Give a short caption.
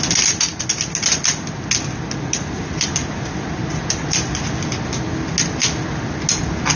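Aluminium pole sections of a two-leg folding camp chair frame clicking and snapping together as the frame is assembled.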